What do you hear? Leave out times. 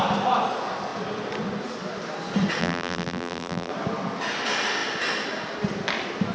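Indistinct voices of players and onlookers talking in a large indoor hall, over a steady background hum of the room.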